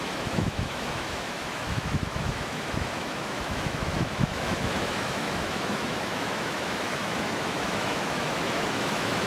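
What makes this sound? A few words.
ocean waves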